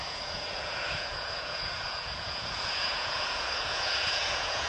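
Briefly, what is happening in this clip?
Panavia Tornado's twin RB199 turbofan engines running at taxi power: a steady high-pitched whine over a continuous hiss of jet noise.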